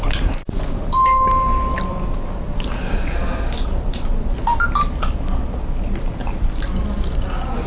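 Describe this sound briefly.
Close-up chewing of egg-coated paratha flatbread, with many small wet mouth clicks.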